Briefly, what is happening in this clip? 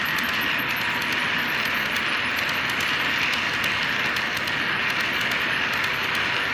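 Wheels of a long H0 scale model freight train rolling over the layout's track: a steady rolling clatter with faint clicks.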